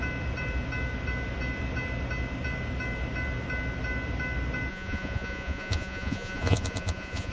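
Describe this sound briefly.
Union Pacific diesel-electric locomotives idling.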